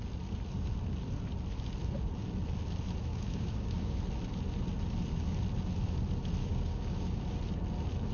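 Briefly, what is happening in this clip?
Steady road noise of a car cruising on a wet freeway, heard from inside the cabin.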